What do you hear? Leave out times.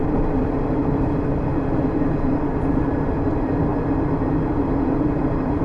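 KiHa 110 diesel-hydraulic railcar under way: a steady diesel engine hum over running noise.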